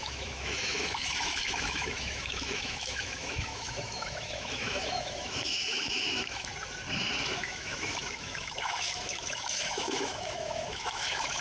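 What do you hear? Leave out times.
Hands splashing and sloshing in shallow, muddy pond water while feeling for fish by hand, with irregular splashes and small trickles of water.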